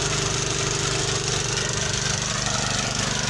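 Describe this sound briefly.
Small single-cylinder engine of a Golden Horn 650X walk-behind tiller-ridger running steadily under load, its rotary tines churning the soil and throwing it onto the crop rows.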